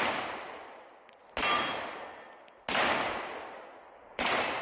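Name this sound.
pistol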